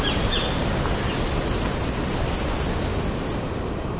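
Forest birds giving short, high, thin chirps two or three times a second over a steady, high insect buzz. Both fade toward the end.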